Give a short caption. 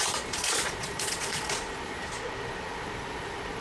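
Foil trading-card pack wrapper being torn open and crinkled by hand.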